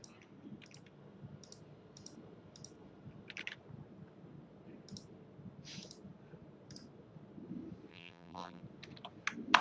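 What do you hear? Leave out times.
Irregular clicks of a computer mouse and keyboard as a diagram is drawn and a label typed, faint.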